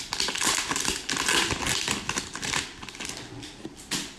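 Foil wrapper of an Upper Deck hockey card pack crinkling and crackling as it is handled and torn open. The crackling is busy for the first few seconds, then thins out, with one last crackle near the end.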